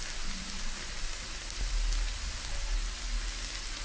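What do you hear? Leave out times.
Pekasam (fermented fish) frying in hot oil with onions and chillies: a loud, dense sizzle full of fine crackles.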